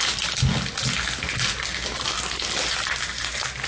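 Small plastic bags crinkling as they are handled, with scattered light clicks and rustles.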